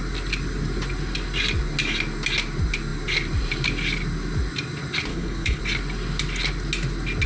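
Y-shaped vegetable peeler scraping the skin off small red potatoes in short strokes: an irregular series of crisp little scrapes. Behind it, a low steady hum from a pot of water boiling.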